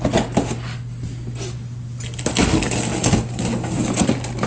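A knife slitting the packing tape along the seam of a long cardboard shipping box: a few knocks of the box being handled, then from about two seconds in a crackling, ripping run of tape and cardboard being cut that stops just before the end.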